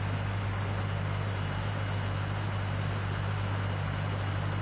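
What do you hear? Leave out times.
Steady rush of a wide river flowing, with a constant low hum underneath.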